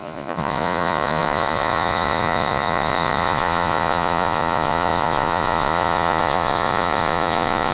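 Caterpillar D8T dozer's C15 six-cylinder diesel starting: a brief uneven turning-over, then it catches about half a second in and runs steadily.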